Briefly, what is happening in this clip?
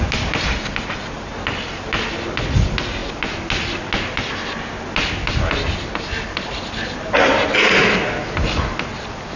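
Chalk writing on a blackboard: a string of sharp taps and short scratches as letters and numbers are written.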